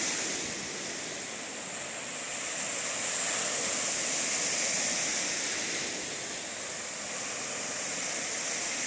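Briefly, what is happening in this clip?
Lake waves breaking on a sandy shore.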